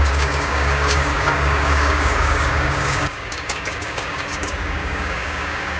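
Hand scraper scratching old paint and filler off a wall panel in short, irregular strokes. A loud low hum runs underneath and stops about three seconds in.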